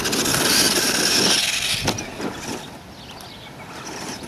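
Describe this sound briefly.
Traxxas 1/16 Summit RC truck's brushed electric motor and gears whining with the throttle, tyres churning on dirt.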